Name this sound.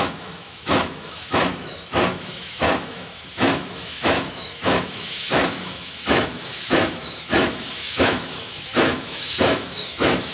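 steam locomotive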